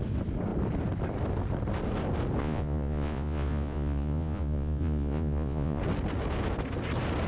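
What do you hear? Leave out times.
Heavy wind buffeting on the microphone over a motorcycle engine running steadily on a loose gravel track, with scattered clicks and rattles of stones under the tyres.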